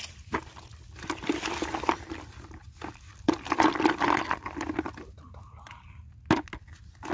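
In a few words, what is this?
dry vegetation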